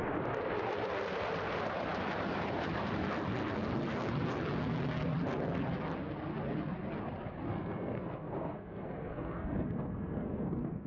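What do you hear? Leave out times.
F-15C fighter jet's twin Pratt & Whitney F100 turbofans in afterburner on a high-speed flyby: a loud, rough roar full of crackling.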